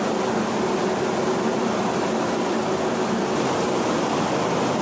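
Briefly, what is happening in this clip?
Rice mill machinery running: a steady, dense rushing noise of milling and grading machines with grain moving through them, over a constant low hum.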